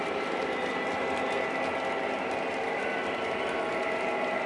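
Lionel O-gauge model trains running on the layout: a steady mechanical whir and rattle of electric motors, gears and wheels on three-rail track, with a thin high whine held throughout.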